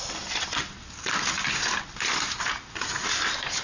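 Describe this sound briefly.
Stiff protective paper on a diamond painting canvas being peeled back and folded by hand.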